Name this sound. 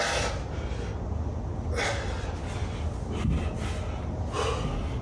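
breathing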